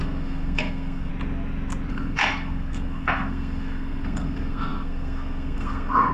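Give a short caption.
Steady low machine hum, with a few short clicks and knocks over it.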